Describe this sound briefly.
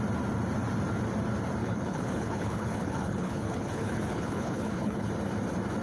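Inside a PAZ-32054 bus under way: the steady drone of its ZMZ-5234 V8 petrol engine and road noise, with a whine that rises slowly in pitch as the bus picks up speed.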